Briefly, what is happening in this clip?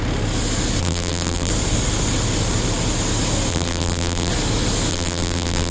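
Loud, steady rumble and hiss of a heavy engine running, with a strong low hum underneath.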